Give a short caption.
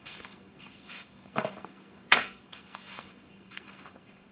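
Knocks and clatter as a frost-free hydrant and a cardboard box are handled and set down on a pickup's tailgate.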